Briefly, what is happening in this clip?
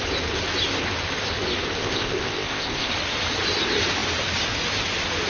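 Domestic pigeons cooing in a wire-mesh loft during steady rain, with frequent short high chirps over the rain.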